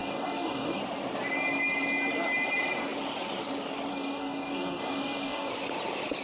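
Passenger train coach rolling slowly through a station, heard from inside at the window: steady rumble with a low hum, and a brief high-pitched squeal about one and a half seconds in that lasts about a second. A single sharp click near the end.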